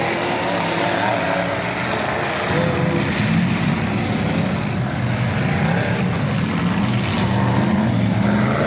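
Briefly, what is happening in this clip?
Several demolition derby cars' engines running and revving, their pitch rising and falling over and over as the cars accelerate and slide through deep mud.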